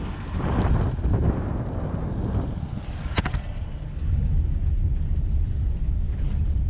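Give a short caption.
Car driving on a wet road, heard from inside the cabin: a steady low rumble of engine and tyres, with swells of tyre hiss from the wet tarmac.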